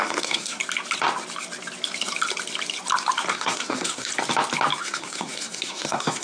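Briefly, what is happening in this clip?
Wooden chopsticks beating raw eggs in a glass bowl: rapid, uneven clicking against the glass with the wet slosh of the liquid egg. The eggs are being whisked until no clumps of white remain.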